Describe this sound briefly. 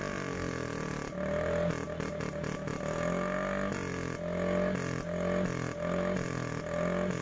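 Yamaha Mio M3 scooter's single-cylinder engine running through a freshly rebuilt (bobokan) aftermarket muffler made for the 'MP7 listrik' exhaust note, revved by hand. It is a string of quick throttle blips and one longer rise and fall.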